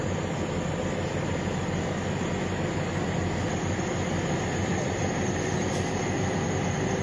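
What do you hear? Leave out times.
Steady vehicle noise: a continuous low rumble under an even hiss, level throughout, with no distinct events.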